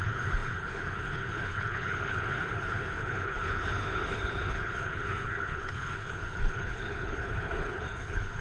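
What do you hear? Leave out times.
Wind buffeting the camera's microphone.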